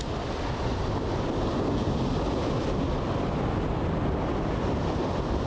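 Ocean surf breaking and washing up the beach, with wind buffeting the microphone: a loud, steady rushing noise.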